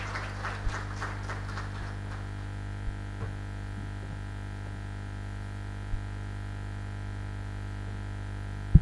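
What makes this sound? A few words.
applause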